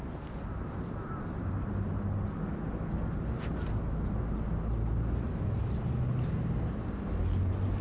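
Steady low rumble of outdoor city background noise, likely distant traffic, with a few faint clicks and a brief rustle about three seconds in.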